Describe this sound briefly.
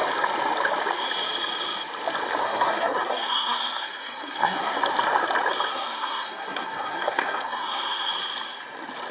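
Scuba diver breathing through a regulator underwater.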